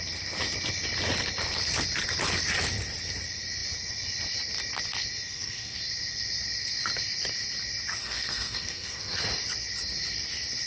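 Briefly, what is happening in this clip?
Steady chorus of night insects, a continuous high-pitched shrill drone in two pitches. A few sharp clicks and soft rustles come over it.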